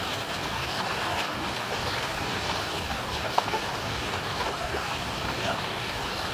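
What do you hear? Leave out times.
Shallow snowmelt stream running steadily over stones, a continuous babble of rippling water.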